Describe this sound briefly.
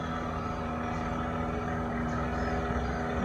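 Small passenger river ferry's motor running, a steady, even, low hum that holds without change.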